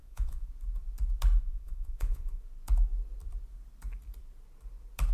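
Computer keyboard keys pressed one at a time in an irregular run of separate clicks as a password is typed, with a few harder keystrokes, the hardest near the end.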